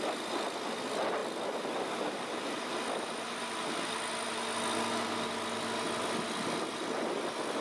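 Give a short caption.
MAN 480 hp truck engine running steadily, the engine that drives a drum wood chipper.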